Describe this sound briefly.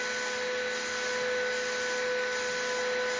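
A home-built 3D printer standing by while it heats up to resume a print: its cooling fans run with a steady whirr and a constant whine.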